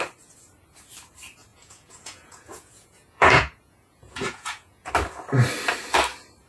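Hard plastic dart-blaster parts and foam darts handled on a wooden table: light clicks, a louder knock about three and a half seconds in, then a run of knocks and clatter as the assembled Zuru X-Shot Regenerator blaster is picked up.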